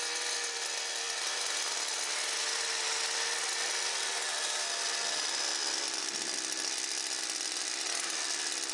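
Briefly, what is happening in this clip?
Small two-stroke engine of a handheld earth-auger power head running steadily.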